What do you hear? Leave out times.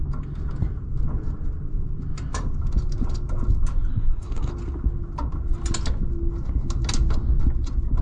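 Hands working on metal parts and air-line fittings inside a machine: many short clicks and knocks over a steady low rumble.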